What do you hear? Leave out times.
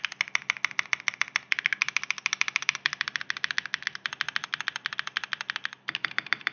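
Continuous fast typing on a KBDFans Tofu60 2.0 mechanical keyboard with stock Gateron Baby Raccoon linear switches, a carbon fibre plate, XMI Thai keycaps and no foam.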